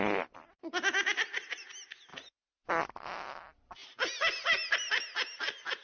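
Two short, buzzy fart noises about three seconds apart, each followed by a run of high-pitched giggling laughter.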